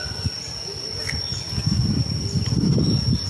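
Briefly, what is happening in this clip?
A rooster crows faintly in the distance, one held call with a slight rise, over a steady high insect whine.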